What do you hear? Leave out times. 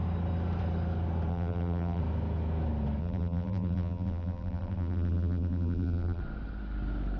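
A side-by-side utility vehicle's engine running under way.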